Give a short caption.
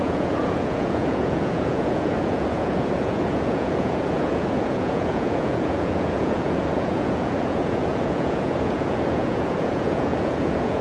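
Steady rush of flowing river water: an even, unbroken noise.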